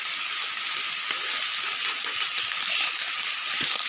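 Footsteps and rustling on dry leaf litter over a steady high hiss, with scattered small crackles and a sharper snap about four seconds in.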